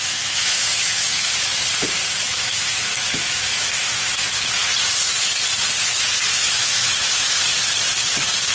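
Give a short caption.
Chicken breasts sizzling steadily as they sear in hot olive oil in a frying pan, with a few faint crackles. This is the sizzle of a properly hot pan browning the meat.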